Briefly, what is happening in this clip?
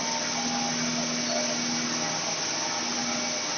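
Sawdust briquetting plant machinery running: a steady loud hiss of blower fans and airflow.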